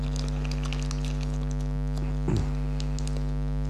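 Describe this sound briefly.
Hands handling small plastic-wrapped first-aid items, scattered light clicks and crinkles as a tube of antiseptic cream is taken out of its plastic wrapper, over a steady electrical mains hum.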